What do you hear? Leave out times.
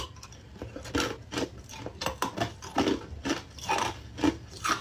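Hard clear ice being bitten and chewed, close up.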